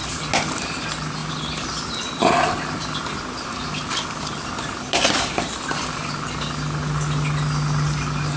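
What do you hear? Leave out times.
Mixing bowl and spatula knocking and scraping as thick ice cream mixture is tipped and scraped out into a plastic tub. The sharp clacks come irregularly.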